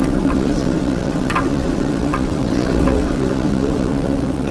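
A few faint, irregular small clicks of metal tweezers and a soldering iron tip against a circuit board as a surface-mount tantalum capacitor is nudged into place and soldered, over a low steady hum.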